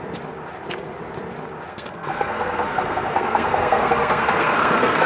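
Street traffic: motor vehicle engines, with a truck engine running close by, getting louder about two seconds in. Before that, quieter road ambience with light, evenly spaced footsteps.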